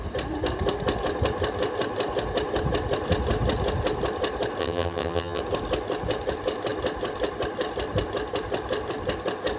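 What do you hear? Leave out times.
Button-controlled electric sewing machine running a zig-zag stitch, rolling a hem along the edge of a saree, with a fast, even needle rhythm.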